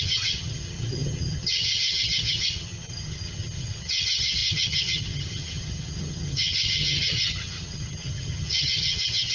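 Night insects calling in a repeating chorus: about one-second bursts of rapid high-pitched pulses come roughly every two seconds, over a faint steady high trill and a low background rumble.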